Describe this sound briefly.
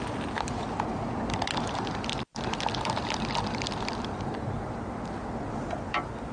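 Irregular sharp clicks and small ticks over a steady background hiss, from rod and reel handling while a hooked dace is wound in on a float rod.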